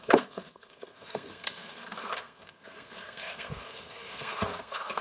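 A refrigerator door shutting with a knock just after the start. This is followed by scattered clicks and the creaking, crinkling handling of an egg carton as it is carried and set on the counter, with a sharp knock near the end.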